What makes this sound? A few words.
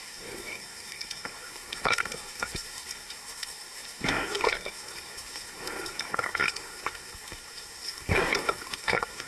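water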